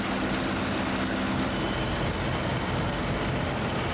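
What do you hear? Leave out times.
Diesel engines of asphalt-paving machinery running steadily under load: a constant low engine drone.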